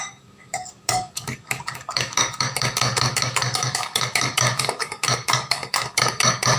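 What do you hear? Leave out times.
A fork beating egg batter in a glass bowl.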